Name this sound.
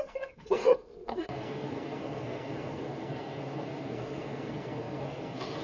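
room tone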